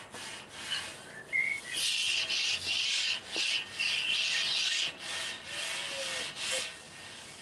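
A scouring pad on a handle rubbing corn oil over the round flat-top cooking plate of a gas outdoor grill, to season it. It goes in quick back-and-forth scrubbing strokes, loudest from about two seconds in to five seconds in, then fainter.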